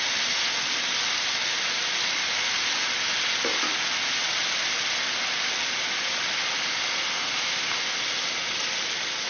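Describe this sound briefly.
Grated beetroot, carrot and onion sizzling steadily in a frying pan, the hiss slowly growing quieter, with a few light knocks of a spatula against the pan.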